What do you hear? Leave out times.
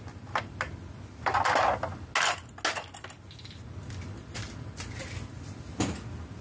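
Hard plastic toy ice cream truck being handled and turned.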